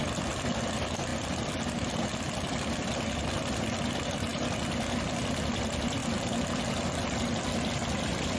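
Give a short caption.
Two drag cars' engines running loud at the starting line.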